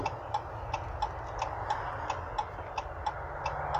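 A truck's turn-signal indicator clicking steadily, about three clicks a second, over the low hum of the idling engine.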